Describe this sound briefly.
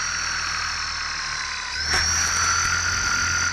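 An RC collective-pitch helicopter's motor and belt drive whining steadily, heard through an onboard keychain camera.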